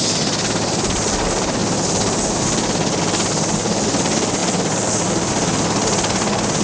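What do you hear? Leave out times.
Marine One, a Sikorsky VH-3D Sea King, running on the ground with its rotor turning: a steady drone with a thin high turbine whine that slowly rises in pitch.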